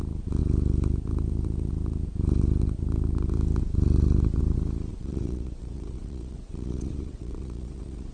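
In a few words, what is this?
cat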